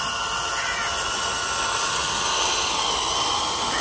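Radio-controlled model Massey Ferguson 385 tractor driving with its small drive motor running and its rear blade scraping through loose sand, a steady hiss.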